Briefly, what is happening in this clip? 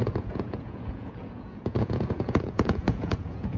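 Aerial firework shells bursting in a rapid finale barrage: many sharp bangs in quick clusters over a continuous low rumble.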